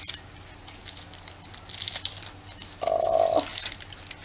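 Light crinkling and cracking as a Kinder Surprise egg is unwrapped from its foil and its chocolate shell is broken open, with a short steady hum about three seconds in.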